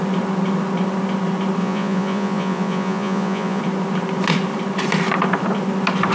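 A handful of short, sharp clicks over a steady hum: one louder click about halfway through, then a small cluster of lighter clicks over the next two seconds.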